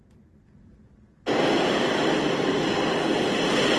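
Ocean surf and beach wind from a video playing through an M2 MacBook Air's built-in speakers: a steady rushing noise that comes in suddenly about one and a half seconds in, after a brief quiet gap.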